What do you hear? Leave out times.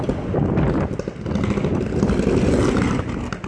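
Underground electrical fire burning out of a street manhole: flames jetting and rushing.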